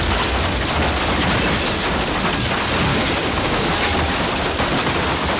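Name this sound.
train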